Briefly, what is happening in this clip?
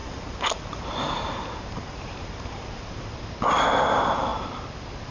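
Small plastic wiring connector and its pins handled in the fingers.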